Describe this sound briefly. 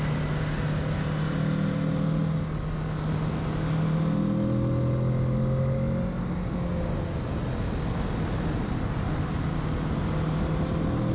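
2021 Kawasaki Z650's parallel-twin engine running on the move.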